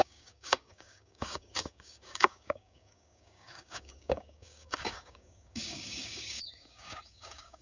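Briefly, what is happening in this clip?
Kitchen knife cutting through a raw peeled sweet potato onto a plastic cutting board.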